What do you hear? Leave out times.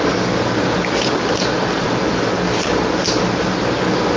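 Tarot cards being handled and laid out on a table: a handful of faint, short clicks and taps over a steady low room hum.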